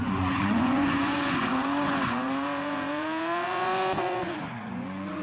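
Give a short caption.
A BMW 3 Series drift car's engine revving up and down over and over as the driver works the throttle through a slide, with its tyres squealing and skidding.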